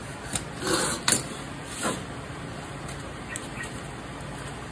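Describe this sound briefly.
Stiff paper cards handled on a wooden desk.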